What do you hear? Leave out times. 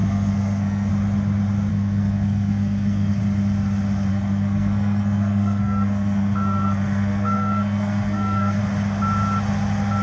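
John Deere S790 combine harvester running with a steady deep drone.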